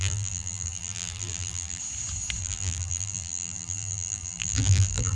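Crickets trilling steadily at a high pitch, over a low rumble with scattered clicks and rustles. About five seconds in comes a louder thump with a few sharp clicks.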